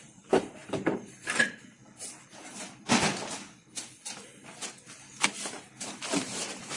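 Sliding sash of an aluminium double-glazed window being lifted out of its track: a string of irregular knocks, clunks and scrapes of the frame.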